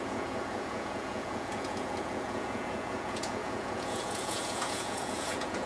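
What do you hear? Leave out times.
Boat engine running steadily under way, with water and wind noise.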